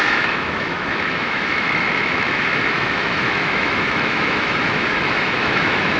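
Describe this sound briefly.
Motorcycle engine running at road speed under the rush of wind, its pitch drifting up and down with the throttle.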